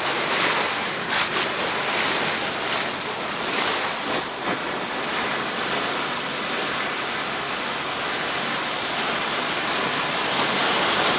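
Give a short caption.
Wind buffeting the microphone over the rush of water, with the Volvo Penta D3-190 five-cylinder diesel stern drive of a Flipper 705 HT motorboat running at speed.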